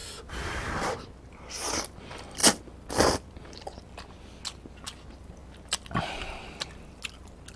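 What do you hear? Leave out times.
A man slurping and chewing instant ramyeon noodles: many short, sharp slurps and mouth noises.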